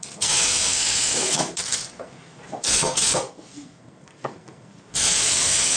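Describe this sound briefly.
Compressed air hissing in repeated bursts from a hand-held pneumatic gripper on an air line, cycled on and off to pick and place parts.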